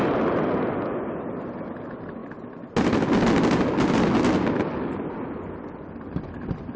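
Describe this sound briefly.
Aerial firework shells bursting overhead.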